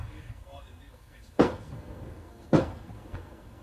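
Two sharp thumps, a little over a second apart, among faint voices.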